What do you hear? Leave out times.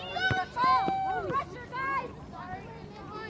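Sideline spectators shouting drawn-out calls of encouragement at a soccer game.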